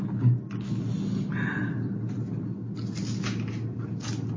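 Steady low rumble with a few short clicks and crackles over it.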